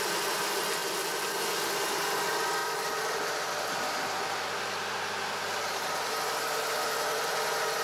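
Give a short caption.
Semi-crawler tractor's diesel engine running steadily while driving a Kobashi levee coater along a paddy levee, heard close to the machine.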